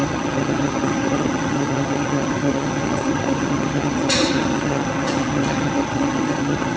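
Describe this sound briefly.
Plastics extruder running steadily while a strand of TPE compound comes out of its die.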